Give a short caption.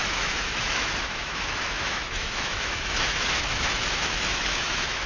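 Steady, loud rush of wind on the microphone of a bicycle-mounted camera while riding along a road.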